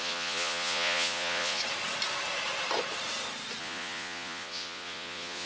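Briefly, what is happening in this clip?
Stir-frying in a wok over a high-flame gas burner: a steady hiss of burner and sizzling food.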